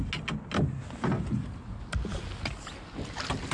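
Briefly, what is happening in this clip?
Water slapping and washing against a small fishing boat's hull, with irregular knocks and clatter on board.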